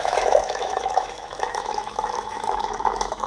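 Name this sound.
pouring water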